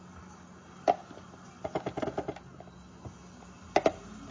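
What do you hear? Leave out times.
Flour and ingredients tipped into a bread machine's pan with a few knocks and scrapes.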